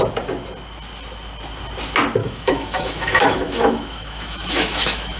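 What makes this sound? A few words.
strut assembly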